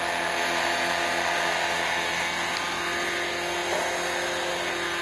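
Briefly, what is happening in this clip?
Electric 450-size RC helicopter (Rotorscale AS350) hovering low and settling onto its pad at lowered head speed: a steady whine of the motor, gears and spinning rotor.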